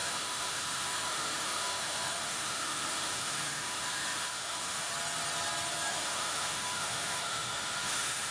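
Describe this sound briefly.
Band sawmill running with its blade cutting lengthwise through a large pine log: a steady mechanical running sound with a hiss and a few held tones, even in loudness throughout.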